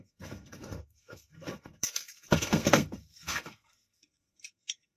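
Small scrap metal parts and screws from a dismantled printer clattering as they are handled and moved about, loudest about two and a half seconds in, then a few light clicks near the end.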